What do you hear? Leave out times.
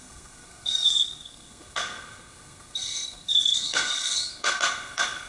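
Burning embers crackling.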